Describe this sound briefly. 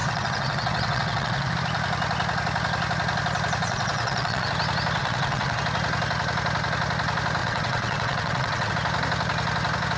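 Miniature gasoline engine running steadily, driving a small water pump, with water from the outlet hose splashing into the pond.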